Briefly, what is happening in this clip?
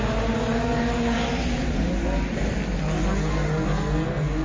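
Engines of Honda Civic EG hatchback dirt-track race cars, four-cylinders running hard, their pitch rising and falling over and over.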